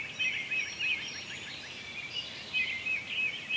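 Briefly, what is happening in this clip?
Several songbirds singing at once: a dense chorus of rapid chirps and trills that runs on with only brief lulls.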